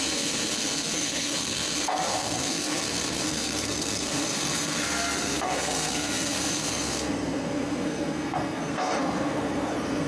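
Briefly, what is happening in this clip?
Robotic arc-welding torch welding a steel scaffolding-plank frame.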